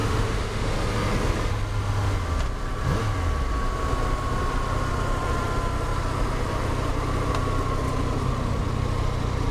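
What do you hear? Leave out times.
Yamaha MT-09's inline three-cylinder engine running under way, with a rush of wind.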